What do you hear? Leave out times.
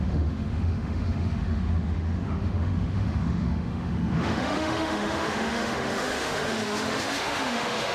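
Two Mopar drag cars rumbling at the starting line.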